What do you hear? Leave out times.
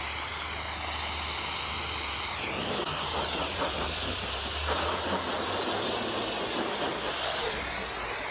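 Water from a garden hose spray nozzle hitting a car's roof, windows and windshield during a rinse: a steady hiss and splatter that shifts as the spray moves across the panels and glass.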